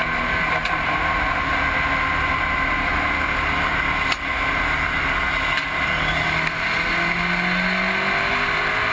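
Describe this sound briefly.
Heavy wind and road roar on a low, car-mounted microphone at track speed, with a Mitsubishi Lancer Evolution VIII's turbocharged four-cylinder engine underneath, its pitch rising and falling several times as it accelerates, lifts and shifts through the corners.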